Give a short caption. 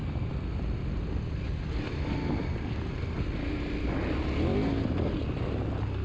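KTM 1290 Super Adventure R's V-twin engine running under way off-road.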